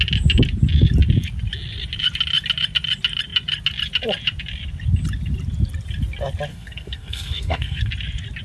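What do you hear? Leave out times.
Hands digging and squelching through wet paddy mud and shallow trickling water while groping for fish, with scattered small clicks and splashes. A heavy low rumble surges throughout, under a steady high hiss.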